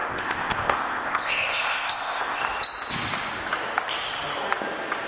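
Table tennis balls ticking off bats and tables, many sharp clicks from the rally and from neighbouring tables, over the hubbub of a large sports hall. A few short high squeaks come through in the middle.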